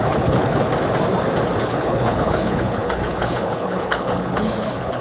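Model LNER A4 locomotive running along garden railway track, a steady rumble of wheels on rail with faint clicks. A short hiss comes about four and a half seconds in.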